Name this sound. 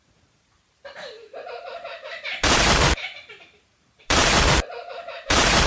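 laughter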